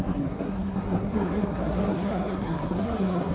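Forge running, giving a steady low hum over a faint rushing noise.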